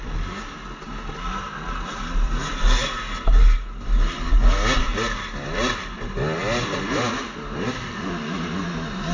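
Off-road dirt bike engines revving up and down, the pitch rising and falling several times, with a heavy low rumble from wind and jolts on the microphone.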